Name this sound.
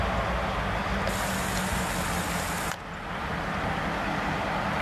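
diesel locomotive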